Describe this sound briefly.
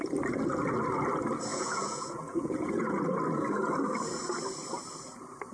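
Scuba diver breathing through a regulator underwater. Each inhale is a short hiss and each exhale a longer bubbling rumble.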